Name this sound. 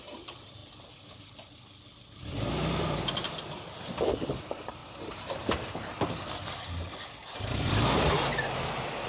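car engine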